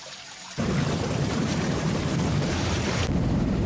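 Hot-tub jets churning the water: a steady, loud, low rumble of bubbling water that starts about a second in.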